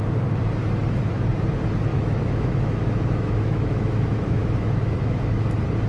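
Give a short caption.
Steady drone of a car cruising on the highway, heard inside the cabin: a low engine hum under the rush of tyre and road noise.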